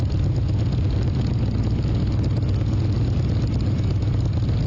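Motorcycle engine running loud and steady, a deep low rumble.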